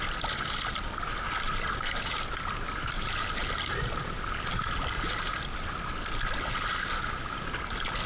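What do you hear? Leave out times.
Kayak paddle strokes splashing in a shallow flowing river, heard from a helmet-mounted camera.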